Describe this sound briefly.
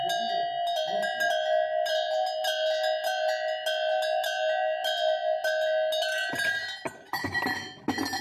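Several handmade metal goat bells shaken together by hand, their clappers striking rapidly in a continuous clanging ring. The pitch shifts a few times as a different set of bells is rung.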